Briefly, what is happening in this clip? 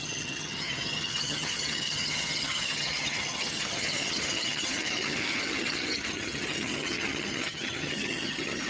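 Battery-powered toy train running along its track: a steady whirring of its small motor and gears.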